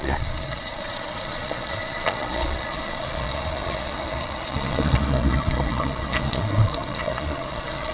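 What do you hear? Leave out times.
Underwater scuba ambience.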